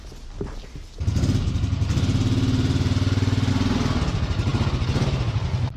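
ATV (four-wheeler) engine running steadily, coming in suddenly about half a second in after a few light clicks, with a brief drop near the end.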